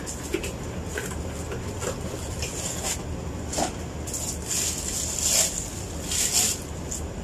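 Plastic packaging rustling and crinkling as an item is unwrapped and handled, with a few light clicks and knocks; the rustling is loudest in the second half.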